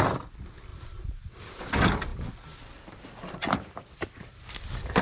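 Sheets of roofing tin being lifted and shifted off a cover stack: four short, noisy metal clatters, roughly a second and a half apart.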